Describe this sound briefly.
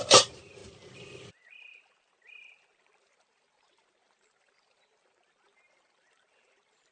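Wooden spoon stirring a simmering mutton and potato curry in a metal pan, with sharp clicks and scrapes of the spoon on the pan over a sizzling hiss.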